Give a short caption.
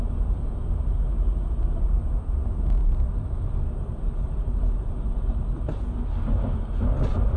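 Car driving on a winter road, recorded inside the car by a dashcam: a steady low road and engine rumble.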